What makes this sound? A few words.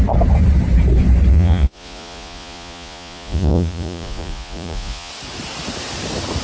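car and rain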